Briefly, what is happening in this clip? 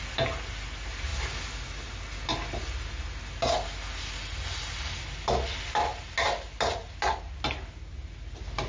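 Metal spatula scraping and knocking against a metal wok as chicken and pickled bamboo shoots are stir-fried, over a steady sizzle.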